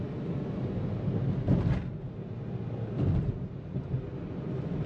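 VW Vento's turbocharged 1.2 TSI engine pulling hard up an incline on CNG, heard from inside the cabin as a steady engine and road rumble, with brief louder swells about two and three seconds in.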